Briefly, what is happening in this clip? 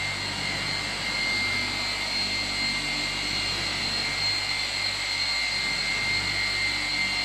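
Electric car polisher running continuously with a steady high whine as its foam pad buffs a car's paintwork.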